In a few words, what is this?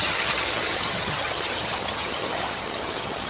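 river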